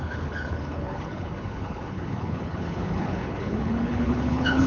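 Truck engine pulling away and accelerating over steady road noise. Its pitch rises slowly and the sound grows louder over the last second or so.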